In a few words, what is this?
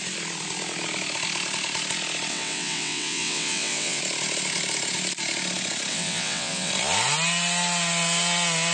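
chainsaw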